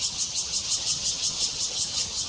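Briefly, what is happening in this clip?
Cicadas singing in the park trees.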